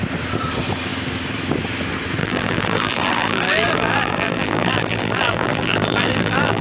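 Steady road and traffic noise heard from a moving vehicle, with wind on the microphone. From about three seconds in, voices talk over it.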